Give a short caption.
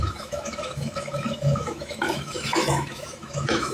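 Wooden spatula stirring chopped vegetables in a frying pan.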